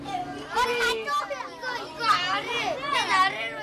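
Young children talking in high voices, calling out that they already know what is being explained.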